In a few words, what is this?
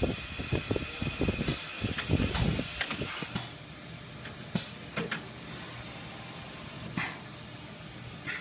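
compressed air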